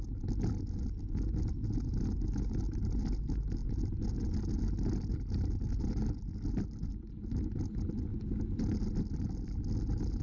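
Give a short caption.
Wind and ride noise on a bicycle-mounted camera's microphone while riding a dirt and gravel trail: a steady low rumble, with small knocks and rattles from the bumpy surface.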